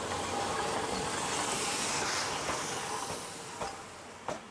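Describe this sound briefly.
C11 tank steam locomotive rolling slowly past, hissing steam with its wheels clicking over the rail joints. The sound fades as it moves off.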